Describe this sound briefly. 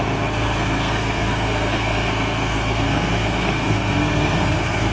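Truck engine running steadily while it powers the hydraulic loading frame that lifts a portable storage container.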